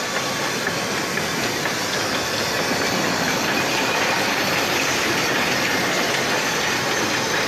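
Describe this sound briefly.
Narrow-gauge steam locomotive 99 1584-4, a Saxon IV K tank engine, moving slowly past with a steady hiss of steam and light clicks from its wheels on the track.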